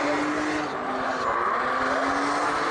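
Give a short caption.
Drift car's engine revving hard, its pitch rising and falling repeatedly, over the hiss of tyres spinning and sliding on tarmac.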